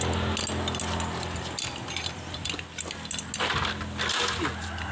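Light metallic clinking and jangling, a quick scatter of small clicks, from a lineman's ladder and belt gear being handled as the extension ladder is carried and set up. A steady low hum runs underneath.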